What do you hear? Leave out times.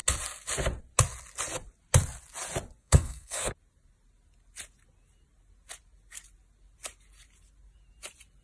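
Slime being pressed and squeezed.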